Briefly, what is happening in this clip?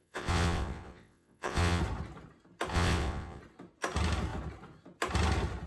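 A Polaris 770 big bore two-stroke snowmobile engine being cranked over by hand with its pull starter.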